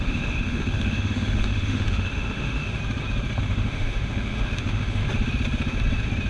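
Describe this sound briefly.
Single-cylinder ATV engine running as the quad rides down a rough, rocky trail, with occasional knocks and rattles from the bumps.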